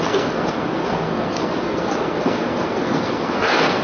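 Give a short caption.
A wine taster sips red wine and spits it into a plastic bucket, over a steady background hiss with a few small clicks.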